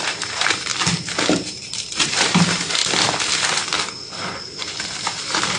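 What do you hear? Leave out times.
Reformed gym chalk blocks crushed and crumbled by hand in loose chalk powder: dense crunching and crackling as handfuls are squeezed, with brief pauses between squeezes.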